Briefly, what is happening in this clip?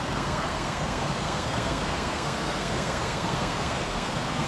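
Waterfall pouring into a plunge pool, a steady, even rush of water.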